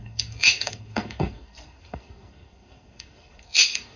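Rotary leather hole punch pliers clicking as they are worked on a small edge-coated strap connector: a sharp click about half a second in, a few fainter clicks, then another sharp click near the end as the punch closes on the folded piece.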